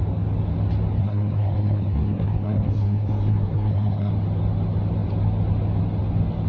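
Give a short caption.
Steady low drone of a car driving along a road, heard from inside the cabin: engine hum and tyre and road noise, even throughout.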